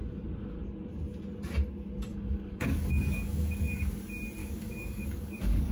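Inside a SINARA-6254 trolleybus, a low steady rumble and electric hum. About two and a half seconds in there is a click, then five short high beeps over about two seconds, and a low thump near the end.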